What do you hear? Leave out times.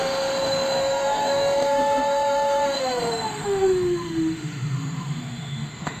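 Heat gun blowing hot air with a steady fan hiss.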